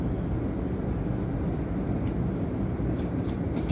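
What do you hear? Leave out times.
Steady mechanical hum and whoosh of room noise, like a running fan.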